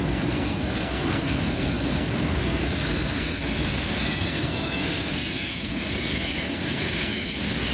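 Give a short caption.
Freight train of enclosed autorack cars rolling past on a curve: a steady rumble of wheels on rail, with thin high-pitched wheel flange squeal coming and going as the wheels grind through the curve.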